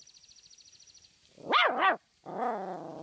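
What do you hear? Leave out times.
Pomeranian barking and growling in anger.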